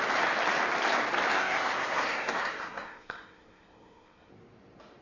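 Snooker audience applauding a brilliant shot. The clapping dies away about three seconds in.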